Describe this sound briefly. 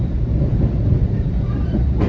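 Interior noise of a moving FrontRunner commuter rail car: a steady low rumble with occasional clicks and knocks from the wheels on the track.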